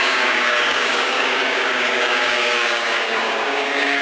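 A pack of short-track racing trucks at speed just after the start, many engines running at once with their pitches overlapping and shifting as the field goes past.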